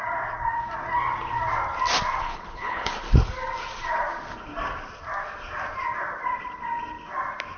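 A pack of deer-hunting dogs barking as they run a deer's trail, a continuous chorus of many short, overlapping calls. A single low thump comes about three and a half seconds in.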